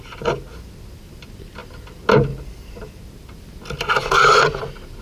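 Handling noises: one sharp knock about one and a half seconds in, then a brief rustling scrape about three and a half seconds in.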